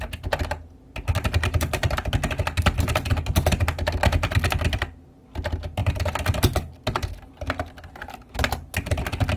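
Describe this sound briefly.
Fast typing on an iMAGiC GKEYBOARD II ECHO plunger-switch keyboard: a dense, continuous run of keystroke clacks, broken by a few brief pauses.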